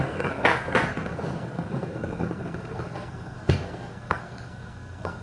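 A few scattered sharp knocks and clicks, about half a second in and again near the middle, over a low steady hum in a small room.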